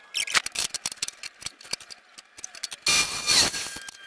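Clicks and taps of a steel combination square and a clear plastic sheet being handled on a wooden workbench. About three seconds in comes a brief loud rush of noise lasting about half a second.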